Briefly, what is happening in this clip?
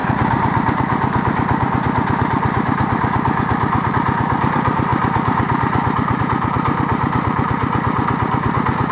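The engine of a water-well drilling rig running steadily, with fast, even firing pulses.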